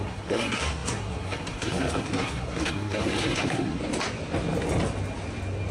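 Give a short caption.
Footsteps and wheeled suitcases rolling and clattering through an airport jet bridge, with irregular knocks.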